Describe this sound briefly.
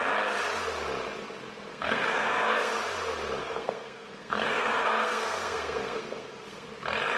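BMW F30 320i's turbocharged four-cylinder engine revved in repeated short blips, about fifteen, heard at the exhaust. As the revs fall after each blip there is popping and crackling from a pop-and-bang exhaust tune.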